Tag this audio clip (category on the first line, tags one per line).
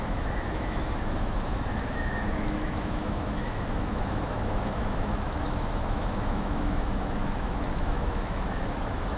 Soundscapes > Nature
artistic-intervention
alice-holt-forest
sound-installation
nature
soundscape
field-recording
modified-soundscape
natural-soundscape
raspberry-pi